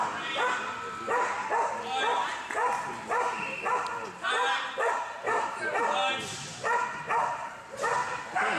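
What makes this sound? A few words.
dog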